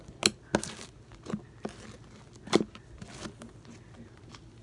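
Homemade fluffy slime being stretched, folded and squeezed by hand, giving sharp irregular clicks and pops, several in the first three seconds and fewer after.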